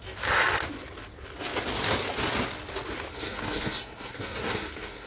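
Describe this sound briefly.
Plastic packaging wrap crinkling and rustling as it is pulled off a new front-loading washing machine.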